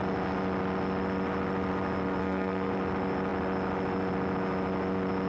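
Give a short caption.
Weight-shift microlight trike's engine running at takeoff power during the climb-out, heard from aboard.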